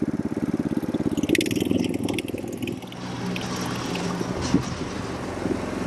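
Small gasoline engine of a Yardmax tracked power wheelbarrow (track dumper) running under load as it climbs a steep 6:12 wooden ramp into a shed. A few clanks sound from the machine and ramp, about one and a half seconds in and again near the end.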